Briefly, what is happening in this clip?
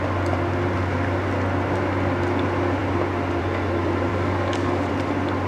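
NOE 170-6R forestry skidder's 6.7-litre six-cylinder diesel engine running steadily with a low drone, with a few faint clicks over it.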